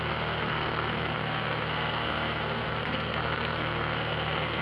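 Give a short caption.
Steady drone of a light high-wing airplane's engine and propeller, heard from inside the cabin in level flight.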